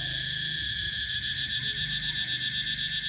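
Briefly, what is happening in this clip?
A steady, high-pitched insect chorus droning without a break.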